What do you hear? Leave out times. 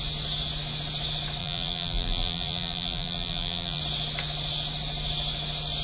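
Steady, high-pitched chorus of night insects.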